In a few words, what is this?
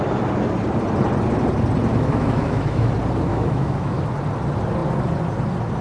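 car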